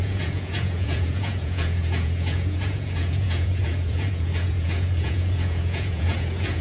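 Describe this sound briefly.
A machine running steadily.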